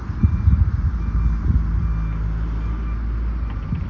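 Wind rumbling and buffeting on the microphone in uneven gusts, with faint, intermittent high beeping tones and a low steady hum in the background.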